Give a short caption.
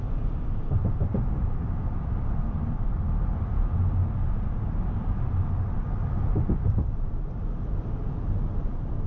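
Steady low rumble of road and tyre noise inside the cabin of a 2021 Cadillac Escalade ESV cruising at freeway speed.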